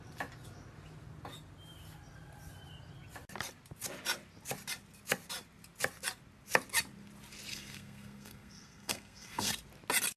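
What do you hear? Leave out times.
Food-preparation knocks: a long, irregular run of sharp knife chops and taps on a cutting board.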